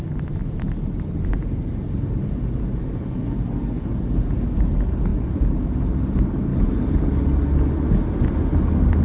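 Car interior noise while driving: a steady low rumble of engine and road, growing louder through the second half.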